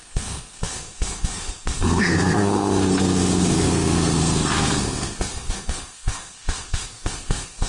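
Tabby cat giving a low, drawn-out growl that starts about two seconds in and fades after about three seconds. Around it come irregular bumps and rubbing against the phone's microphone as the cat's face presses up to it.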